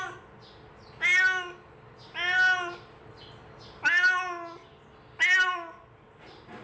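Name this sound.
cat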